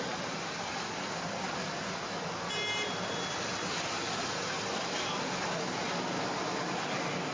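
Steady rush of water and engine noise aboard a vaporetto water bus under way, with one short high-pitched beep about two and a half seconds in.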